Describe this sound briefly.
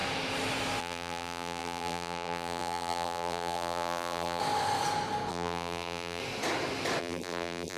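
Steady hum of workshop machinery.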